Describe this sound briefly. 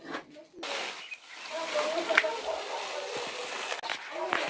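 People's voices talking.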